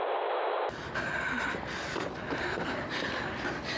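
Steady hiss of a telephone line, thin and narrow-band, that cuts off suddenly about a second in. It gives way to faint open-air background noise with a few soft clicks.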